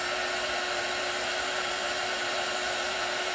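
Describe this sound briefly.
Embossing heat gun blowing steadily, an even rush of air with a constant hum under it, heating silver embossing powder on a tumbler until it melts into a raised metallic line.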